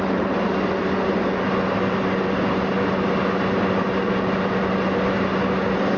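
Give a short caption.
Hobema paper kitchen towel printing and folding machine running.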